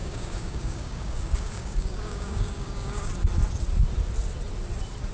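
Honeybees buzzing over an opened hive as a frame is pried up and lifted out, the buzz wavering in pitch about halfway through. A couple of short low thumps come a little after the middle.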